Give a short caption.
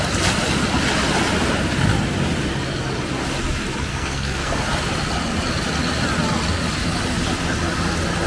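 Beach ambience.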